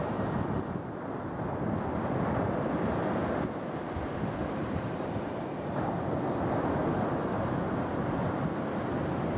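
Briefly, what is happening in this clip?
Ocean surf breaking and washing up a sandy beach.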